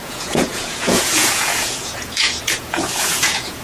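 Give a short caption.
Broom sweeping spilled dry cat kibble into a dustpan.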